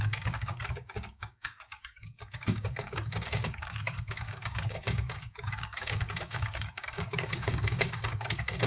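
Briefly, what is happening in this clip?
Typing on a computer keyboard: runs of quick key presses broken by several short pauses.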